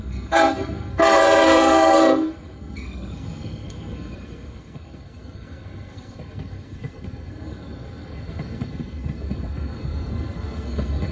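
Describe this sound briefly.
Long Island Rail Road push-pull train at a grade crossing.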